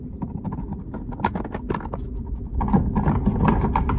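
Screwdriver turning out screws from the plastic motor cover of a Suncast Aquawinder hose reel: small scattered clicks and scrapes of metal on plastic, growing busier and louder about three seconds in as the parts are handled.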